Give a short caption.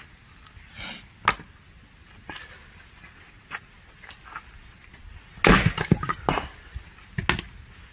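Axe splitting firewood on a chopping block.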